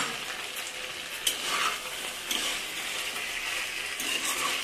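Pan-fried momos in sauce sizzling in a non-stick kadai while a spatula stirs and scrapes them: a steady sizzle broken by several short scrapes of the spatula against the pan.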